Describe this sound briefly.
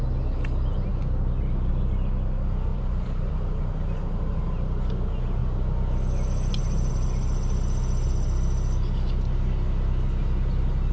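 Steady low rumble.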